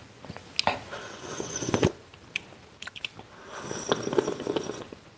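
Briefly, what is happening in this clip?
Close-miked eating.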